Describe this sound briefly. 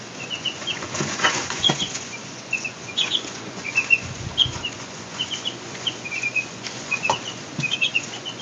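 Week-old Brahma chicks peeping softly, short high chirps scattered throughout, with frequent sharp taps and rustles from the chicks pecking and scratching in grass-clipping bedding.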